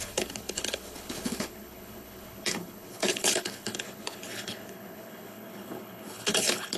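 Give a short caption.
Metal utensils tapping and scraping against a stainless steel pot of boiling broccoli: scattered clinks.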